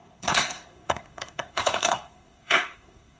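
Cassette mechanism and piano-key controls of a Sanyo M 7800K boombox clicking and clattering as the cassette is ejected and lifted out of its well: a run of short sharp clicks, then one last sharp click about two and a half seconds in.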